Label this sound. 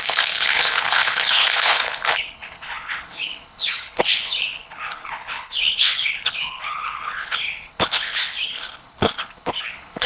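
knife scraping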